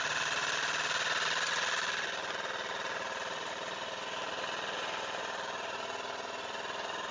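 Parsun outboard motor running steadily under way, with a single sharp click about a second in; the hum drops a little in level about two seconds in.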